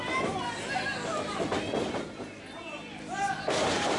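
Spectators' voices shouting around a wrestling ring, then near the end one loud slam as a wrestler's body hits the ring canvas.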